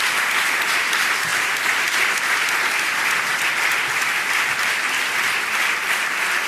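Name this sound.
applause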